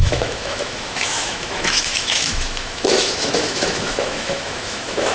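Paper ballots being handed out and handled along a council desk: scattered rustling and small clicks. A single low thump, the loudest sound, comes about a third of half a second in.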